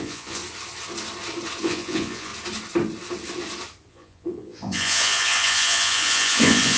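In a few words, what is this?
water tap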